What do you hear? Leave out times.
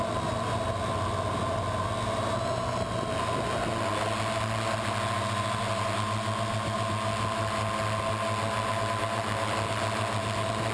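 Multirotor drone's electric motors and propellers whining steadily in flight, picked up by the onboard camera, over a rushing noise of air.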